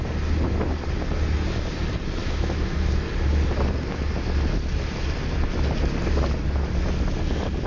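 Wind buffeting the phone's microphone: a heavy, fluttering rumble over a steady rushing hiss.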